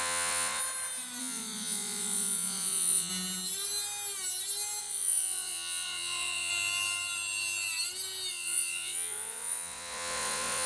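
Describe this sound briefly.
HILDA electric rotary tool with a thin cut-off disc cutting through the metal case of a silver oxide button cell: a steady motor whine whose pitch sags and wavers as the disc bites.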